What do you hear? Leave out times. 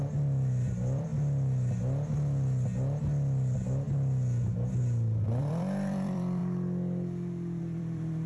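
Subaru Forester 2.0's flat-four engine revving through an aftermarket stainless-steel exhaust. Pitch swings up and down, first in slow sweeps.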